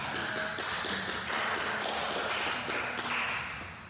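A few people clapping their hands, an irregular patter that dies away near the end.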